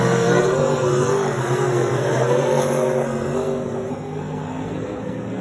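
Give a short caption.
Street stock race car engines running laps on a dirt oval, rising and falling in pitch over and over as the cars accelerate down the straights and lift for the turns.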